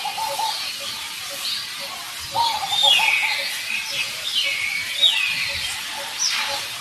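Animal calls: a series of high chirps that sweep downward, with two longer, lower wavering calls about a second long near the start and about two and a half seconds in.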